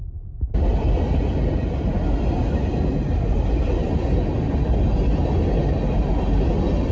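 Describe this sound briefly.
A train rolling past.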